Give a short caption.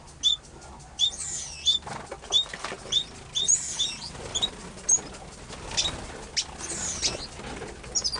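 Small aviary finches chirping and calling.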